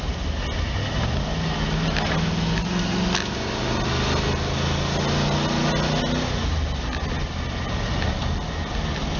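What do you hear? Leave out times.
A 1949 Ford F1 pickup driving under power on its swapped-in 351 Windsor small-block V8. The engine note rises and drops back several times as the truck accelerates, with steady wind and road noise.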